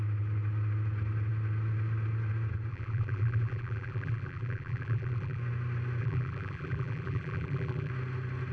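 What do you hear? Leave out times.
Motorcycle engine running steadily under way.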